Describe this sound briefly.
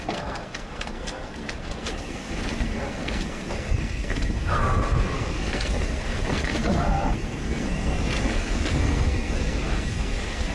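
Mountain bike riding fast down a dirt singletrack: tyre noise on the dirt, with the bike rattling and clicking over bumps and rocks and wind rumble on the microphone.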